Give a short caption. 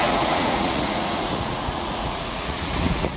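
Ocean surf washing in at the shoreline, with wind buffeting the microphone.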